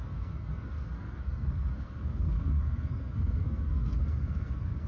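Low rumble of a Shinkansen bullet train heard from inside the passenger car as the train runs in alongside a station platform. The rumble grows louder through the middle and eases near the end.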